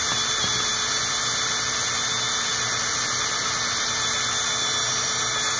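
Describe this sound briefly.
Power drill turning a 4-inch earth auger bit, boring a post hole in the ground.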